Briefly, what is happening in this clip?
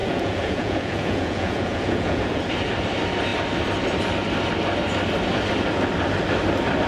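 Large-scale model steam locomotive and coaches running on the layout's track, a steady rolling clatter of wheels on rails that grows a little louder as the train approaches.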